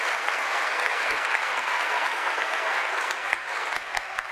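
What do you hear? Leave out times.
Audience applauding.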